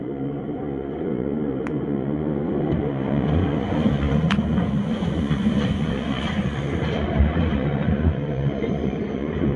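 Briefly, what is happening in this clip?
Steam locomotive SJ 1916 and its carriages rolling directly over the listener at track level: a loud, steady rumble of wheels and running gear that swells as the train arrives.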